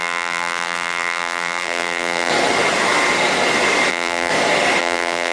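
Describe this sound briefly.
Handheld hair dryer blowing steadily to dry freshly brushed acrylic paint, with a faint steady whine in its rush of air.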